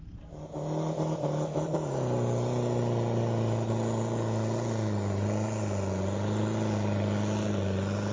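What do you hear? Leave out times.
Competition off-road 4x4's diesel engine working hard under load, its exhaust pouring black smoke.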